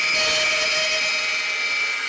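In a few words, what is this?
cold saw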